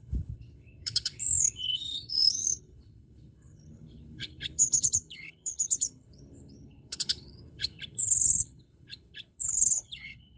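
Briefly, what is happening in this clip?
Blue flycatcher (tledekan, Cyornis) singing: short, high, rapid phrases of whistled notes and trills, repeated with brief pauses between them.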